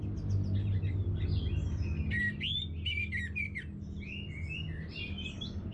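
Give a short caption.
Orange-headed thrush singing: a long run of quick, varied whistled and chattering phrases with short pauses between them, over a steady low hum.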